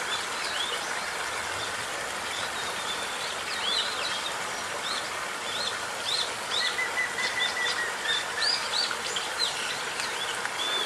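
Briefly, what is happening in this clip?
Many small birds chirping and singing.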